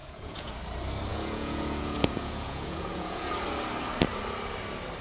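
A motor vehicle's engine running, swelling about a second in and holding steady, with two sharp clicks about two seconds apart.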